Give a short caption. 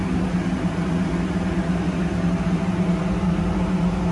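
Steady low machinery hum with a strong drone near 200 Hz, unchanging throughout, with no distinct knocks or clicks.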